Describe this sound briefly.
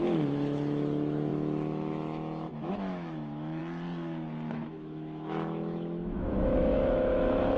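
Classic racing cars at full throttle, one after another, engines revving high.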